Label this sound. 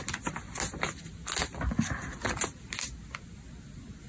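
card handling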